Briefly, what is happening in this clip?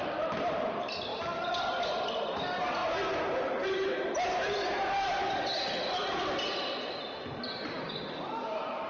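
A basketball dribbled on a hardwood gym floor during play, with players' voices and shouts carrying through the reverberant hall.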